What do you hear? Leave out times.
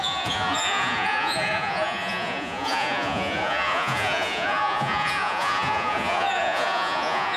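A basketball bouncing on a hardwood gym floor as it is dribbled, under steady crowd chatter and players' calls that echo in the gym.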